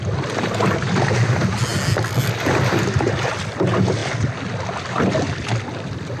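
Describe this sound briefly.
Wind rushing on the microphone and sea water slapping against the hull of a Viking Profish 440 fishing kayak.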